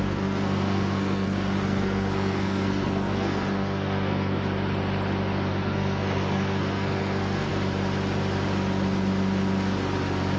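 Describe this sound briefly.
Motorboat engine running steadily at an even speed, a constant hum with no change in pitch.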